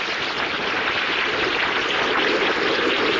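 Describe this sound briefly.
Musique concrète.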